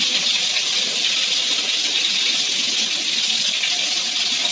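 Mung bean soup boiling hard in a stainless steel pot, giving a steady bubbling hiss.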